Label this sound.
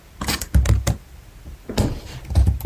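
computer keyboard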